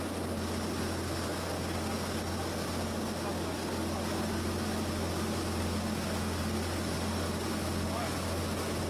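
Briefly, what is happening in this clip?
A boat's engine running steadily under way: a constant low drone with an even hiss over it, unchanging throughout.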